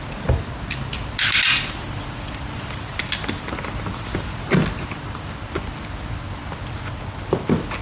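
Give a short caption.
A cardboard retail box with a plastic window being handled and its top flap opened: scattered clicks, taps and rustles of cardboard and plastic.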